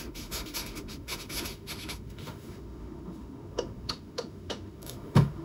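A pen scratching out a signature: quick scratchy strokes for about three seconds, then a few light clicks and a single sharp thump about four and a half seconds in.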